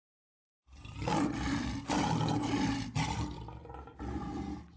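Lion roaring: a run of deep, loud roars starting about a second in, with a quieter final roar near the end.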